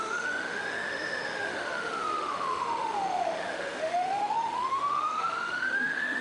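Emergency vehicle siren wailing, a single tone slowly rising and falling in pitch, about one full cycle every five seconds.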